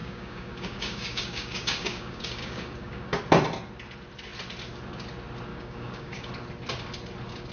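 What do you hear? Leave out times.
Kitchen clatter from someone moving about off to the side: scattered clinks and knocks of things being handled.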